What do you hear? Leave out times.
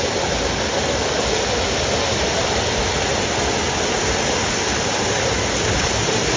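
Steady rush of river water flowing over rocks and small cascades.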